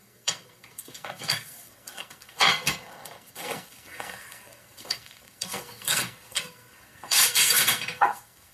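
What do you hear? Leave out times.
Irregular metal clanks, knocks and scrapes from a manual lever bead breaker worked against a spoked motorcycle wheel, breaking the tire bead off the rim. Several louder clanks with a short metallic ring stand out among smaller taps.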